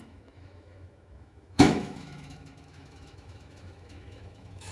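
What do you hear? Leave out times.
NOKA countertop electric oven.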